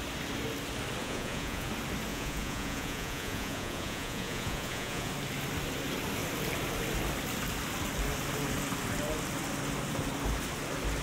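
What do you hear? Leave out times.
Water from a courtyard fountain's spouts splashing steadily into its basin.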